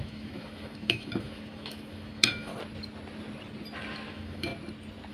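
Metal fork clinking and scraping on a ceramic plate as a pancake is cut, a handful of sharp clinks with the loudest about two and a half seconds in.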